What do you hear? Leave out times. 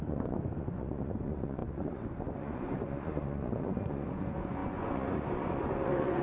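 Street traffic noise with wind buffeting the microphone as a TTC Flexity Outlook low-floor streetcar approaches along the track.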